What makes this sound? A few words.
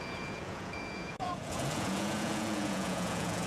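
pickup truck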